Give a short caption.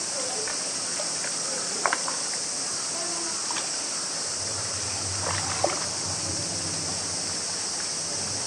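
A steady high-pitched chorus of cicadas, with scattered faint clicks and small splashes of water.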